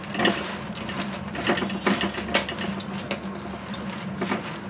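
Metal spatula stirring and scraping makhana (fox nuts) in a metal kadhai as they roast in ghee: a run of quick clicks, scrapes and rattles.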